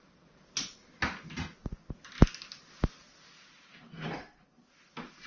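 Kitchen wall-cupboard door being handled: a quick run of knocks and clicks over about two seconds, then softer rustling movement at the counter.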